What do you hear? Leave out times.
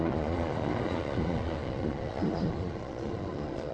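Kintetsu electric train running and slowing down, heard from inside the front car: a motor whine falls steadily in pitch as the running noise fades, and the wheels click over rail joints.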